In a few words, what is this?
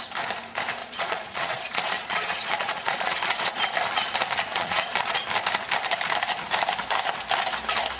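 horse hooves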